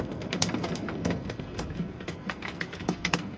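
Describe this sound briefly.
Small open boat on a choppy sea.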